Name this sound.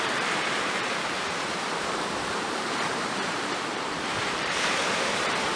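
ocean waves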